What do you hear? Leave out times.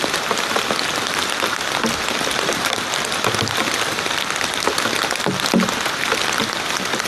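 Steady rain falling on fallen leaves, a dense patter of many small drops with scattered louder drips.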